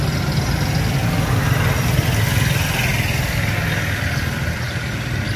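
A motor vehicle's engine running on the road close by: a steady low hum under a wash of road noise, swelling a little toward the middle.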